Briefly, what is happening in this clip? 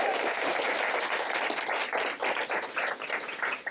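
Small audience applauding.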